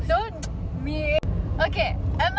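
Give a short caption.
Steady low rumble of a car heard from inside the cabin.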